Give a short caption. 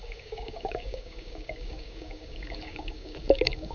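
Underwater sound picked up by an action camera in its waterproof housing.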